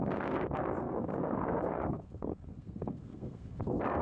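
Wind buffeting the microphone in gusts, a loud rumbling rush for the first two seconds that eases off and then returns near the end.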